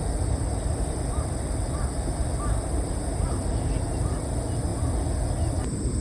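Outdoor ambience: a steady low rumble of wind with a steady high insect drone, and a few faint short bird calls in the middle. The background changes abruptly about two-thirds through.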